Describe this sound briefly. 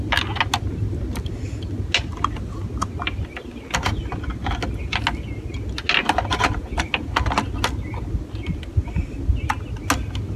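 Irregular small clicks, taps and rattles of plastic and metal parts as a Polaroid flash gun is handled and fitted onto a Polaroid model 104 Land camera, some in quick clusters, over a faint steady low background.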